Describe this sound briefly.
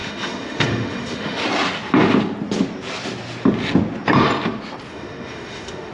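Irregular knocks and clanks of hand tools and metal parts during work on a car's rear axle, about ten strikes.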